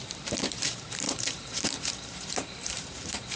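Small tabs of a thin plastic sheet snapping apart one after another as the carrier-tab strip is pulled off the end of a slit plastic balloon matrix: an uneven series of about a dozen sharp little ticks and crackles.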